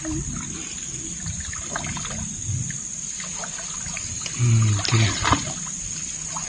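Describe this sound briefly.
Swamp water splashing and sloshing where a long bamboo pole stirs at a fishing line's floating plastic-bottle marker, with a few louder splashes along the way. A steady high drone of insects runs underneath.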